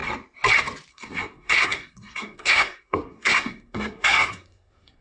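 Wooden hand plane taking shavings off the edge of a board: about six rasping cutting strokes roughly a second apart, with a softer stroke between each, stopping about four and a half seconds in.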